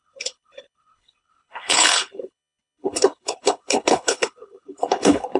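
Metal hand tools (pliers) being handled: a metallic clink with a short ring about one and a half seconds in, then a quick run of light clicks and taps as they are moved and set down on the printer's base.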